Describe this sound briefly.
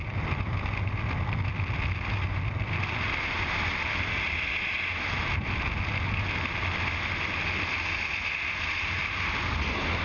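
Freefall wind rushing over a helmet-mounted action camera, a loud, steady roar that swells and eases a little.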